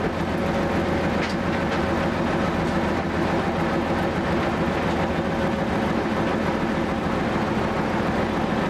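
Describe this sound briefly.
Walker railmotor's diesel engine running steadily as the railcar rolls along the track, heard from inside the cab.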